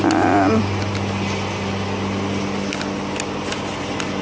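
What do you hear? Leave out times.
A steady low hum.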